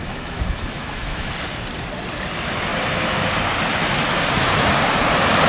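Small waves breaking and washing on a sandy beach, with wind on the microphone; a rushing noise builds steadily louder through the second half.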